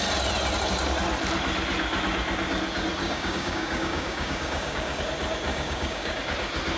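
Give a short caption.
Bajaj Pulsar 180's air-cooled single-cylinder engine idling steadily, with the battery fuse pulled so that the magneto and regulator-rectifier alone keep it and the lights running.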